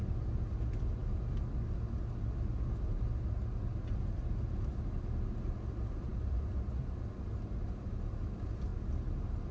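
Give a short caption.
A car driving at steady speed: an even, low rumble of tyres and engine on the road.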